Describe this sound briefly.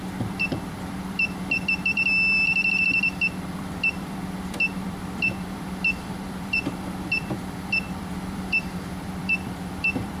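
Southwire 41210S circuit breaker finder receiver beeping as it is slid along the breakers.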